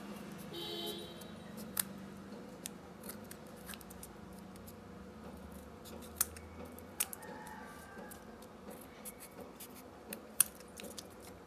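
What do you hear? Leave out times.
Scissors snipping through a small stack of folded paper in many short, separate cuts as it is trimmed round.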